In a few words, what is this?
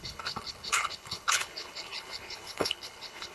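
insects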